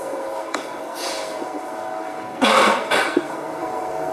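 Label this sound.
cough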